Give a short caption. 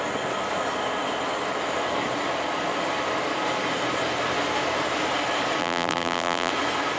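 Diesel locomotive idling at a standstill: a steady mechanical drone with a dense whirring hum that does not change in level.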